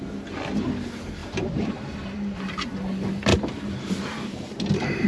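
A boat's motor humming steadily, with a single sharp knock about three and a half seconds in.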